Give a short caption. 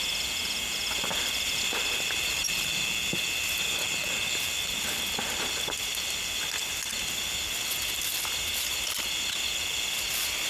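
Steady high chirping of night insects such as crickets.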